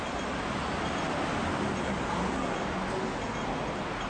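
City road traffic: a steady rumble and hiss of passing vehicles.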